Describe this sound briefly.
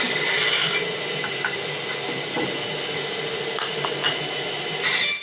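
Band saw cutting through thick reclaimed white pine, a steady run with the blade hissing in the wood.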